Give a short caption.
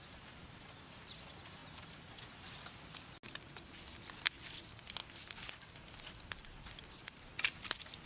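A steady low rumble.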